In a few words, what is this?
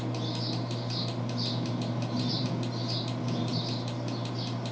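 hum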